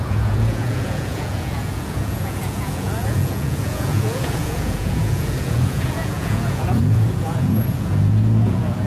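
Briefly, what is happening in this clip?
Busy street ambience: many people talking around the walker while motor traffic runs along the street.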